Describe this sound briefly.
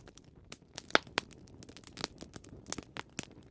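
Wood fire crackling.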